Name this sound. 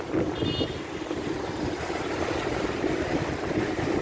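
wind noise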